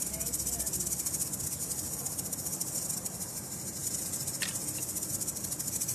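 Hand rattle shaken rapidly and continuously, giving a steady high hiss of rapid beads-on-shell pulses.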